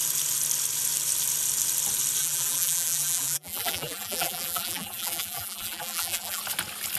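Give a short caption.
Tap water running steadily into a basin of raw chicken feet.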